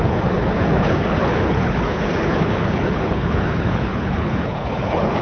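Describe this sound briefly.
Ocean surf breaking on a beach: a steady wash of waves, with wind on the microphone.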